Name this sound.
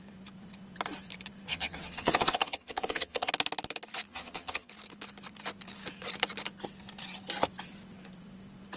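trowel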